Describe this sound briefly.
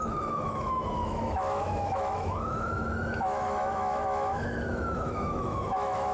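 Fire truck siren wailing, heard from inside the cab.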